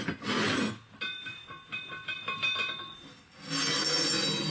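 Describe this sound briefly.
Flat steel strips handled on a wooden workbench: a knock.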